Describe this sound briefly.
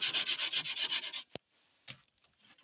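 The edge of a freshly cut pane of tinted window glass being rubbed smooth by hand with an abrasive.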